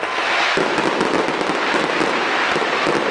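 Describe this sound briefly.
Aerial fireworks display.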